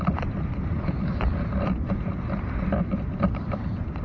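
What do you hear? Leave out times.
A bicycle moving slowly over soft beach sand.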